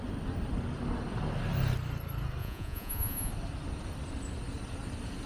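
City street traffic: vehicles passing with a steady rumble, a louder one going by about one and a half seconds in.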